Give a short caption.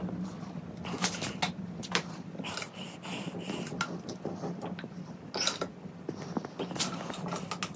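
Hand-squeezed caulking gun clicking at irregular intervals as its trigger is pumped to push out a bead of sealant, over a faint steady low hum.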